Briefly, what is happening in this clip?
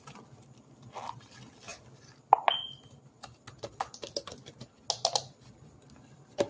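Baked cornstarch crumbling out of a cut-down plastic Powerade bottle onto a pile of powder as the bottle is tipped, tapped and squeezed.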